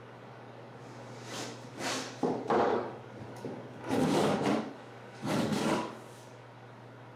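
Wooden drawer parts and bar clamps being handled on a wooden assembly table: a run of knocks and scrapes, the loudest about two and a half seconds in. A steady low hum runs underneath.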